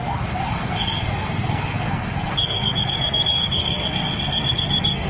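A vehicle siren on a fast yelp, rising sweeps about three a second that fade away in the first half, over the low rumble of idling engines in stalled traffic. A steady high squeal holds for a couple of seconds near the middle.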